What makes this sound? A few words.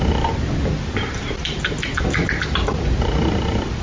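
mouth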